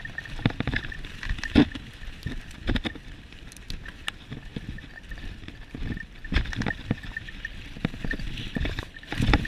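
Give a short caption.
Mountain bike descending a leaf-covered dirt trail, heard from a camera mounted on the bike: steady rolling and rushing noise with frequent knocks and rattles as the wheels hit bumps.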